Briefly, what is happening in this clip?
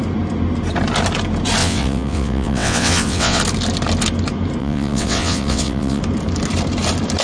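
Plastic bag of shredded cheddar cheese crinkling in several spurts as it is handled and shaken over a pizza.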